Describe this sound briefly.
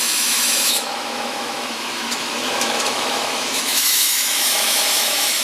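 Scratch-built belt sander running.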